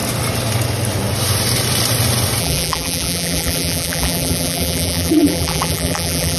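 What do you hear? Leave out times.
Dried red chilies, green onions and garlic sizzling in hot oil in a nonstick pan while a slotted metal spoon stirs them, clicking against the pan now and then.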